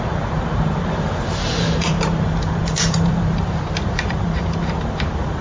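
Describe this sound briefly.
Push-button on/off switch of a Farnell E30/1 bench power supply clicking as it is pressed.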